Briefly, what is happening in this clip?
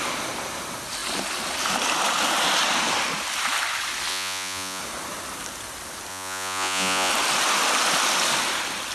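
Small sea waves breaking and washing up a sand-and-pebble beach.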